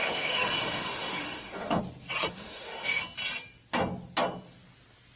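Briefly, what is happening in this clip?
Metal scraper tool scraping ash off the heat-exchanger plates of an outdoor wood boiler and pushing it back into the chimney: long rasping scrapes broken by sharp metal knocks where the tool strikes the exchanger.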